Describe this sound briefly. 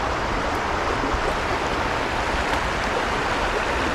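Creek water running steadily, an even rushing noise.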